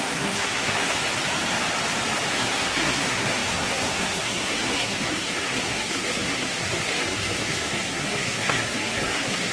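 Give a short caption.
A steady rushing noise, even and without any rhythm.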